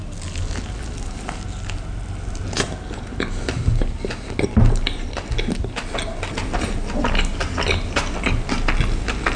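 Close-miked mouth sounds of a man biting into and chewing a soft stuffed kulcha (flatbread with a paneer-ajwain filling) dipped in chutney. The sound is steady wet chewing with many small clicks and a heavier bite about four and a half seconds in.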